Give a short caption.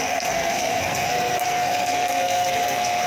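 Steady rain falling, with scattered drop ticks.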